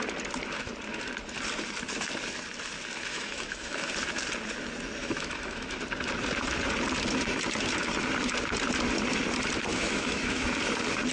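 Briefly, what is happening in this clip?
Mountain bike being ridden over a rocky trail: a steady rolling, rattling noise with many sharp knocks.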